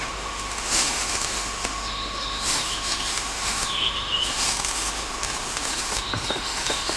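Footsteps swishing through tall grass and brush, with a few faint bird chirps.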